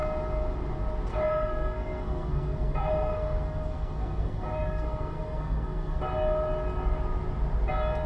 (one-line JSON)
{"title": "Montagnana Province of Padua, Italy - easter-bells campane-da-pasqua osterglocken", "date": "2012-04-08 17:58:00", "description": "osterglocken, abends; easter bells in the evening; campane da pasqua, sera", "latitude": "45.23", "longitude": "11.47", "altitude": "16", "timezone": "Europe/Rome"}